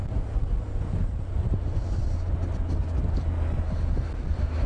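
Wind buffeting a helmet-mounted action camera's microphone on a moving motorcycle, a loud, steady low rumble with the motorcycle's engine and road noise underneath.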